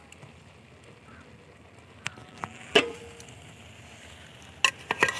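A metal spoon turning cooked biryani rice in a metal pot: scattered clinks and scrapes over a faint steady hiss. The loudest is a ringing clink of metal on the pot about three seconds in, with a quicker run of clinks near the end.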